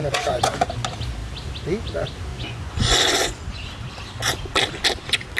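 A man slurping sugar syrup straight off a steel plate: a longer noisy sucking pull about halfway through, then a run of short, sharp slurps. Faint chirping calls in the first second.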